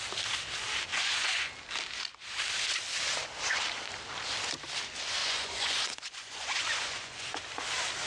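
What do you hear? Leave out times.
Dry canes of a Bonica shrub rose rustling and crackling as old stems are handled and pulled out during pruning, with a few sharp snips of hand pruning shears.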